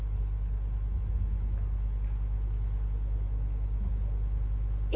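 Steady low hum and rumble of the assembly hall's microphone and sound system in a pause between oaths, with one brief pitched sound near the end.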